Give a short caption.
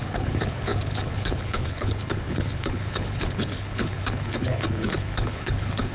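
Crackle and low hum of an old film soundtrack.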